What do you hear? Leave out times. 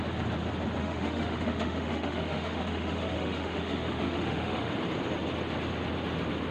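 Gill Preet 962 combine harvester running steadily while it cuts a mung bean crop: the engine's steady hum with the clatter of the header and threshing mechanism.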